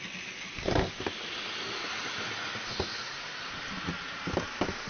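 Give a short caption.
Bachmann HO scale Emily model locomotive running on its track: a steady faint whir of the small motor and wheels, with a few sharp clicks.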